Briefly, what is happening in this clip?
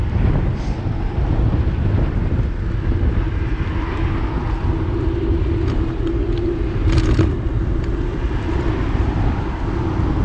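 Steady wind and road rumble picked up by a handlebar-mounted camera as a bicycle rolls along a tarmac cycle path, with cars passing on the road alongside.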